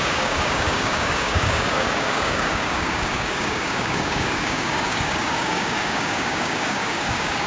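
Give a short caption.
Steady rain falling, an even hiss.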